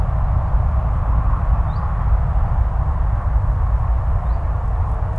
Grüngürtel, Waldlabor, Stadtwald Köln, Deutschland - drone A4
dystopic drone of rushing cars, from the nearby Autobahn A4, heard in a so called forest laboratory, which rather intensifies the uncomfortable feelings of the recordist...
"The Cologne Forest Laboratory is a joint project of Toyota, RheinEnergie and the City of Cologne. Here new woods and forest images are to be researched, which bring us knowledge about how the forest of the future looks like and how this is to be managed. The research facility is experimenting in four thematic areas: the convertible forest, the energy forest, the climate forest and the wilderness forest."
(Sony PCM D50, Primo Em172)
Regierungsbezirk Köln, Nordrhein-Westfalen, Deutschland, 29 July 2019